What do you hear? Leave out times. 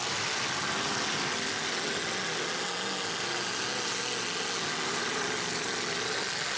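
Engines of several 1980s-model demolition derby cars running together, a steady blend of engine noise as the cars move around the dirt arena.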